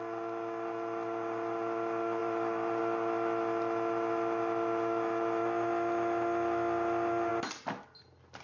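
Countertop vacuum sealer's pump running on its dry setting, drawing the air out of a sealing bag. Shortly after the start its pitch drops sharply; it then runs steadily and cuts off suddenly with a click near the end.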